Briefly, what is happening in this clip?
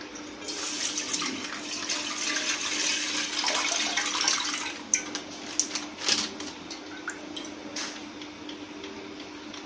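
Half a litre of milk poured from a plastic packet into a pan.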